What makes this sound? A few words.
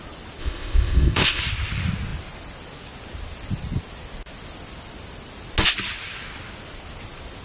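rifle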